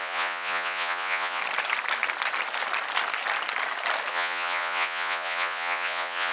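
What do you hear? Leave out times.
Audience applauding steadily, a dense patter of many hands clapping.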